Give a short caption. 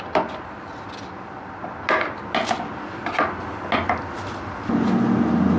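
A wooden lid set onto a stainless steel hot-pot pan.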